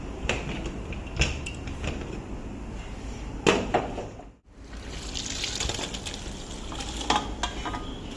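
Metal cookware clanking as a pressure cooker full of cooked trotter curry is handled on a gas stove and tipped over to empty it into another pot. There are a few sharp clanks, and a hissing rush a little past halfway.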